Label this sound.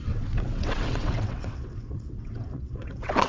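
fish splash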